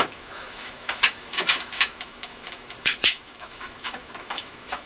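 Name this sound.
clicker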